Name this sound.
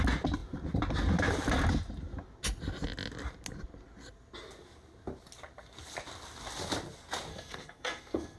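knocking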